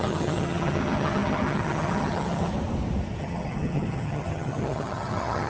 Sound effects > Vehicles
Sun Dec 21 2025 (10)
Truck passing by in highway
road, highway, truck